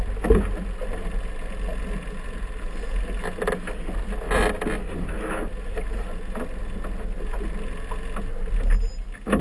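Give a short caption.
Motorboat engine running steadily at low speed, a low hum.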